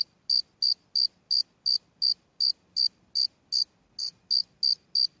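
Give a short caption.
A single cricket chirping close by.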